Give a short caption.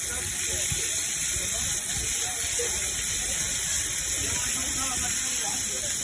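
Chicken pieces sizzling on a hot flat-top griddle: a steady, unbroken hiss.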